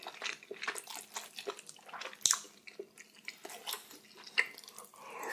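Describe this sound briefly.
Close-miked eating of spicy ramen and dumplings: a continuous run of wet chewing clicks and mouth sounds.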